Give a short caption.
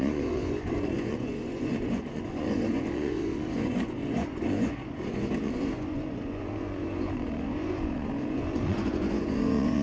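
Dirt bike engine running hard under load, heard close from the rider's own bike, its revs rising and falling as the throttle is worked.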